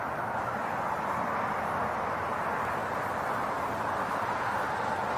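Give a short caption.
Steady street traffic noise: the continuous hum and rush of passing cars.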